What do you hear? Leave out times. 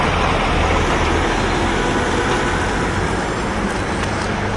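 Road traffic noise: a heavy goods truck passing close by on the highway.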